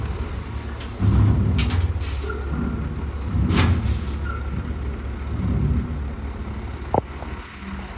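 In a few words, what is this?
dump truck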